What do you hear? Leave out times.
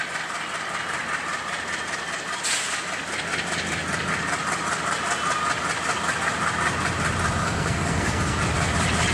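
ALCO WDM-3D diesel locomotive accelerating hard with a passenger train, its engine growing steadily louder as it approaches and draws level, with the train's wheels running over the rails.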